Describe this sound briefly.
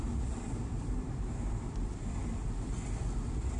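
Wind and road noise inside an open-top convertible on the move: a steady low rumble with wind buffeting the phone's microphone.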